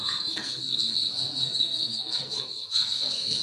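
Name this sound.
insect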